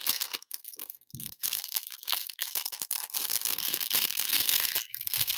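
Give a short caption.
Packaging of a tarot card deck crinkling and crackling as it is handled, in a rapid run of small crackles with a few brief breaks.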